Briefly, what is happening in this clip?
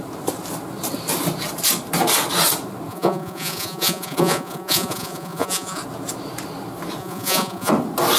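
A hand-held abrasive tool scraping in short, irregular strokes over hardened body filler on a steel quarter-panel patch, with brief pauses between runs of strokes.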